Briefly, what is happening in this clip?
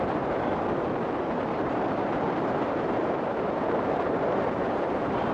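Car driving.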